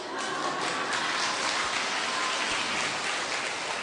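Audience applause in a hall: many hands clapping at once. It begins abruptly and holds steady.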